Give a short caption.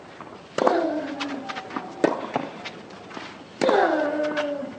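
Tennis rally.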